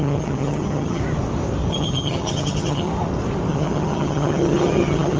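Wind rumbling and buffeting against the microphone, with faint water movement from a swimmer in the pool. A few short high chirps come about two seconds in, followed by a quick trill.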